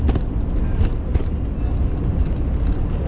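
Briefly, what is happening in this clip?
Cat stroller rolling along a city sidewalk: a steady low rumble from its wheels, with scattered clicks and rattles, over street traffic noise.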